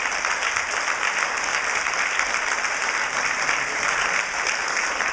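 An audience applauding: many hands clapping steadily.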